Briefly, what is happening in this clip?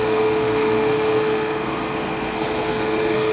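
Wood lathe running at speed with a steady hum, while a guitar-string burn wire is held against the spinning bowl to friction-burn decorative lines.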